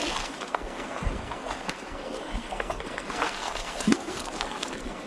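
Steady rush of shallow river water flowing over stones.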